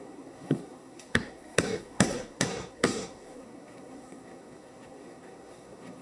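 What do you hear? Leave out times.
Knife cutting through leather along a pattern line on a cutting mat.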